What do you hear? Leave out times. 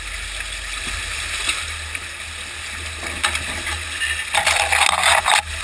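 Creek water rushing and splashing around the tyres of a Jeep JK driving through a shallow, rocky stream bed, over a steady low rumble.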